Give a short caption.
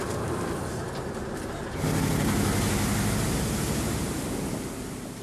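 Canal boat's engine running steadily.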